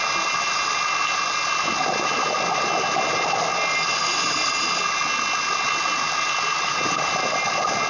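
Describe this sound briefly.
Underwater hiss with faint steady tones, picked up by a camera in its housing.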